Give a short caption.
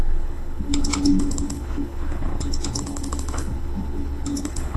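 Computer keyboard keys clicking in several short bursts of typing, over a low steady hum.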